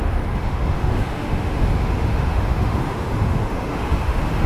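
A motorcycle being ridden at a steady pace: low wind buffeting on the microphone, with the engine and road noise running steadily beneath it.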